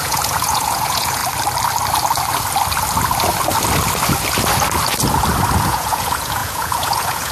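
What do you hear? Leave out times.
Water pouring and trickling out of a plastic-bottle fish trap as it is tipped over a plastic bucket.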